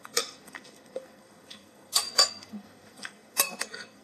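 Metal spoon clinking against ceramic bowls while scooping from a soup bowl into a rice bowl: a few sharp ringing clinks, one near the start, a quick pair just after two seconds and another near the end.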